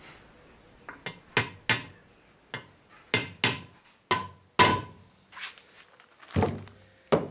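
Hammer striking a steel drift to drive the layshaft rear bearing race into a Land Rover Series 1 gearbox casing. There are about nine sharp metallic strikes, unevenly spaced, in the first five seconds, several with a brief ring, then two duller knocks near the end.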